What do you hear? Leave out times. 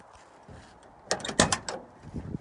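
Driver's door of a 1982 Ford F-150 pickup being opened.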